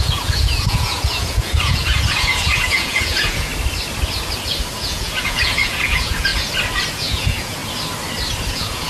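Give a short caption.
Many small birds chirping and twittering in quick, overlapping calls, over a low, uneven rumble.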